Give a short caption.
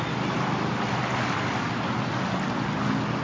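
Wind blowing over the microphone and river water rippling against the shore, a steady rushing noise, with a low steady hum underneath.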